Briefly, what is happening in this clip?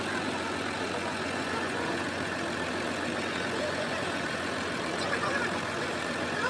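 A vehicle engine idling steadily, with faint voices.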